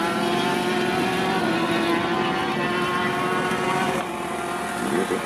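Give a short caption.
1000cc superbike engine running at low revs as the bike rolls slowly along.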